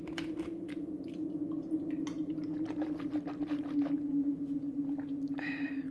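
Plastic bag rustling and crinkling in irregular crackles as a water bottle is handled, over a steady low hum; a short squeak about five seconds in.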